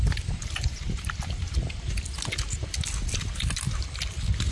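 A person chewing a mouthful of rice and fish close to the microphone, with wet lip-smacking and many quick sharp clicks over a low rumble.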